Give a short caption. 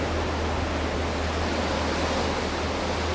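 Blizzard wind blowing steadily.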